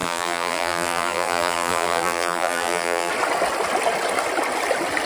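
Shallow, rocky stream running over stones close by: a steady flow of water with no break.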